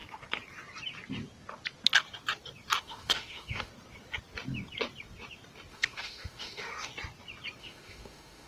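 Close-up chewing of a big mouthful of pork and rice eaten by hand, with wet smacking and clicking mouth sounds, busiest in the first seven seconds. Short animal calls sound in the background about a second in and again around six to seven seconds.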